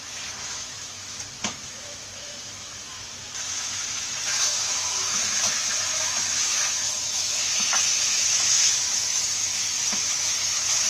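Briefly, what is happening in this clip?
Chicken pieces frying dry in a nonstick pan, sizzling as they are stirred with a wooden spatula, with a few sharp taps of the spatula on the pan.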